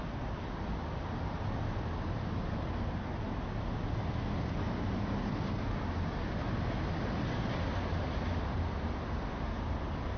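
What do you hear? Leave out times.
Steady road traffic noise from the engines and tyres of a minibus, taxis and cars moving through a street.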